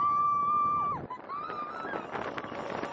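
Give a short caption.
Roller coaster riders screaming.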